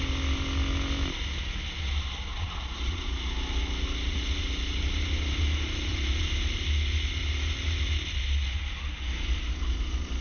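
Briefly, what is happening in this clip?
Racing kart engine heard from onboard at full race pace.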